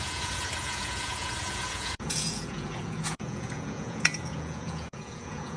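Cooking sounds: a steady hiss from a pot of spinach on the stove as it is stirred, then, after a cut, a lower hum and one sharp metallic clink about two-thirds of the way through.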